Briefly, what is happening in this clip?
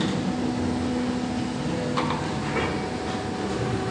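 Injection moulding machine and its gantry robot running: a steady machine hum with a few sharp knocks.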